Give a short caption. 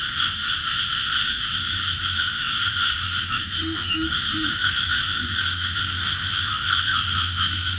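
Dusk chorus of frogs and crickets: a dense, unbroken trilling that holds steady throughout. Now and then a short low call of about three quick notes sounds through it.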